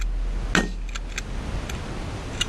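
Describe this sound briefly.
Several shotguns firing in a rapid volley.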